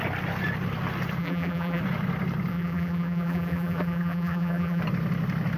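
Nissan Patrol's diesel engine running at steady low revs as the 4x4 crawls through deep mud.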